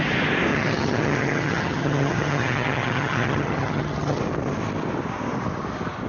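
Airbus A330 jet airliner's engines rumbling as it flies low past the runway edge to land and draws away, the deep rumble strongest a second or two in and easing slightly toward the end. Wind buffets the microphone throughout.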